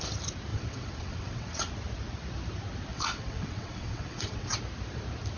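Homemade slime being squeezed and kneaded by hand, giving faint, irregular sticky clicks and pops, the loudest a little past halfway.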